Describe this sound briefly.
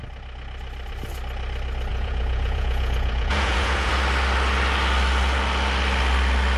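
A vehicle engine running steadily with a deep hum.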